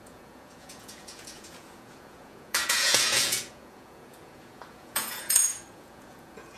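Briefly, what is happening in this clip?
Metal kitchen clatter as a wire canning rack is handled at a stainless sink and utensils are moved while finding a jar lifter.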